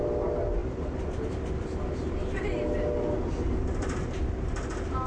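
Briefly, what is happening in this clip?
Amtrak passenger train heard from inside the coach, its wheels rumbling steadily on the rails.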